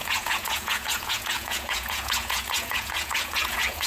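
Metal spoon beating raw eggs in a plastic bowl, clicking against the bowl in a quick, even rhythm of about five strokes a second.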